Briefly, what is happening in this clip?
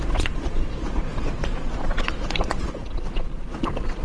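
Close-miked chewing of a strawberry QQ gummy candy dipped in yogurt: a steady stream of irregular mouth clicks.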